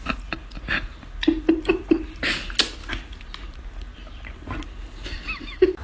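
Dalmatian making short low whines, with clicks and a loud breathy huff about two seconds in.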